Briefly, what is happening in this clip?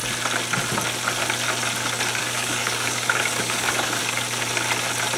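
Battered chicken pieces frying in hot oil at about 261°F in an open aluminum pressure cooker: a steady crackling sizzle.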